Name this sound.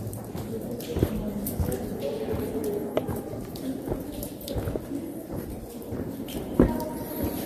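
crowd voices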